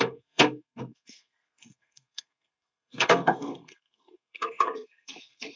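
Hand tools tightening the screws of a new boot-lid handle on the inside of a Maruti Celerio's tailgate: short, irregular clicks, knocks and scrapes, with a longer, louder scrape about three seconds in.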